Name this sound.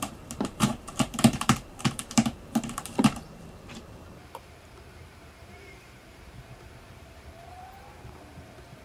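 clicking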